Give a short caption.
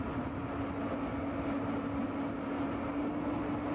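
The diesel engine of a Gomaco GT-6300 slipform machine running steadily at a constant speed.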